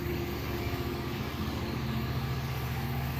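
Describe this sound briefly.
Diesel-hauled commuter train of bilevel coaches moving along the platform, with a deep, steady locomotive engine hum and wheel rumble.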